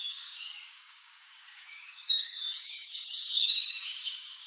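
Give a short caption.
Songbirds singing.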